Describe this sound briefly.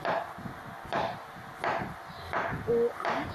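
Kitchen knife chopping squash on a wooden cutting board.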